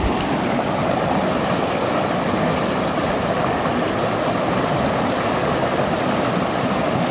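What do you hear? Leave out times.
Shallow, rocky creek rushing and splashing over stones in small riffles: a steady, even rush of running water.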